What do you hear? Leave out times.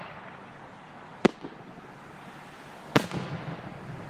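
Fireworks display.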